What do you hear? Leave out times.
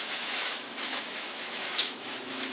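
Clear plastic masking sheet rustling and crinkling as it is pressed and smoothed into a car's wheel well.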